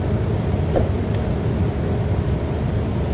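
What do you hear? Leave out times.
A steady low rumble, with soft sounds of dough being pressed and kneaded by hand on a granite countertop.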